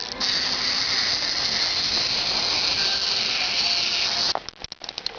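Plastic gear mechanism of a Kotobukiya gatling gun model, turned by a knob on its shaft, giving a fast, steady ratcheting rasp that stops abruptly about four seconds in. A few light plastic clicks follow as the parts are handled.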